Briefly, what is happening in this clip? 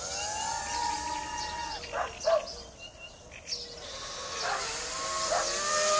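Racing quadcopter's brushless motors (Racerstar 2205 2600KV) and tri-blade props whining in flight, the pitch rising and falling again and again as the throttle changes.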